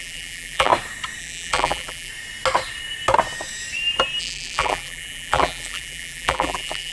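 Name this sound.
machete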